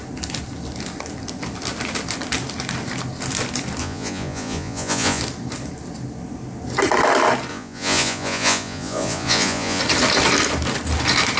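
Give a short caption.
Plastic wrapper of a model car kit crinkling as it is opened, mixed with light clicks of plastic parts being handled.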